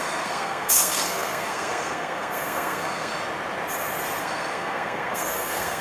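Koleje Śląskie 22WEd electric multiple unit rolling over points and curved track with a steady rumble. Short bursts of high-pitched wheel squeal come on top, the loudest about half a second in and weaker ones later.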